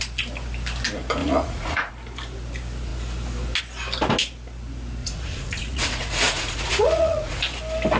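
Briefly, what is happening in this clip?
Snow crab leg shells being cracked by hand and snipped with scissors: irregular sharp cracks and clicks, mixed with close chewing and mouth sounds.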